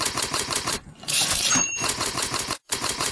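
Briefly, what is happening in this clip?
Manual typewriter typing.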